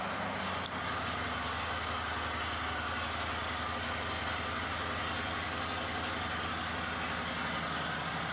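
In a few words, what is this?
motorcycle engine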